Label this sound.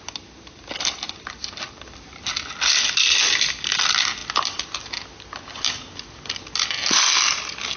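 plastic beads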